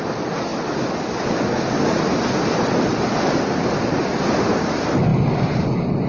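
Heavy sea and wind: a warship's bow pushing through big waves, a rushing wash that grows steadily louder. A little over four and a half seconds in it gives way to a steady low hum.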